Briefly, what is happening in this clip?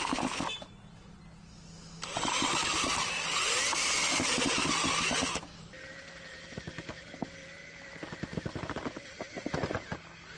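Cordless drill with a mixer paddle running in a bucket of damp fishing groundbait, churning the mix with many small gritty knocks.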